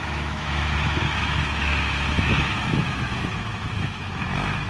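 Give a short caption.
Diesel farm tractor pulling a disc harrow through tilled soil, its engine working under load and swelling louder several times.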